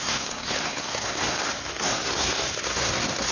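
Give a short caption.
Packaging crinkling continuously as an item is unwrapped and handled.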